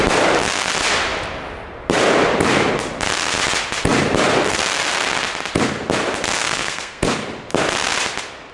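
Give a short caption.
Pyroland 'Geiler Macker' firework battery firing.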